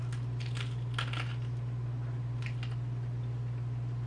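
A few faint clicks and crinkles from small objects being handled, over a steady low hum.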